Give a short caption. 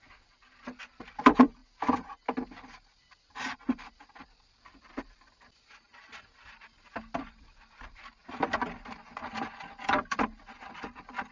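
Irregular wooden knocks and clattering in clusters, as pieces of wood or bamboo are handled and struck.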